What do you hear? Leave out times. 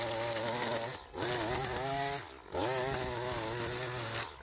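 Gas string trimmer's small engine running at high speed while cutting grass, its pitch wavering up and down.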